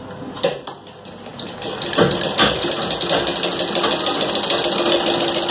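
A Rama treadle sewing machine starting to run, worked by the foot pedal: after a single click it clatters up to speed about one and a half seconds in and keeps going at an even, rapid rate. The freshly cleaned and oiled pedal and hand wheel run smoothly and freely.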